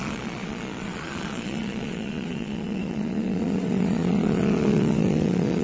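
Motorcycle engines passing on the road, a steady hum that grows louder in the second half as a motorcycle rides by close.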